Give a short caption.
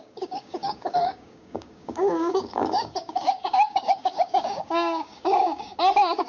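A small child laughing in repeated high-pitched bursts, with short pauses between the fits.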